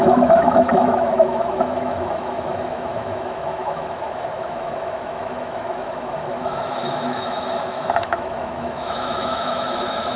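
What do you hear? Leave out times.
Scuba diver breathing through a regulator underwater: a high hiss with each inhalation and a louder rush of bubbling with each exhalation, several breaths in turn over a steady low hum.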